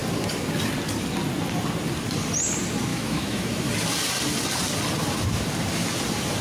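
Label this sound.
bird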